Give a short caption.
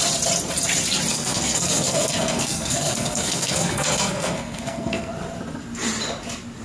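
Kitchen tap running into the sink, with a few small knocks against the basin.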